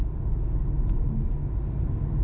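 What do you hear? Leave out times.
Steady low rumble of a car being driven, heard from inside the cabin.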